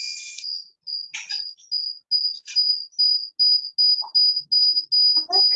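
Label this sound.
cricket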